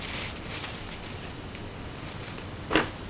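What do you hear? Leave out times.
Small airsoft pistol parts handled and set down on a wooden tabletop.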